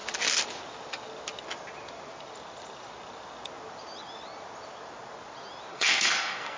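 A break-barrel air rifle, a Benjamin Prowler fired cold after an hour outdoors near freezing, fires a single shot about five and a half seconds in: a sharp crack with a second snap right behind it, dying away quickly.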